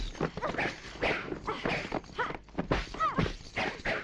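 Movie fight-scene soundtrack: two women's short shouts and pained cries mixed with a rapid run of sharp punch, kick and body-fall impacts.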